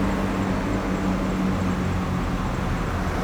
Close to the rails, train runs through, Traffic sound
Zoom H6
Taoyuan City, Taiwan, 12 August 2017